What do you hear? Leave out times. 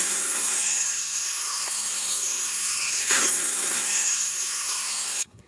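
A hammer taps nails into pallet-wood cross pieces over a steady hum.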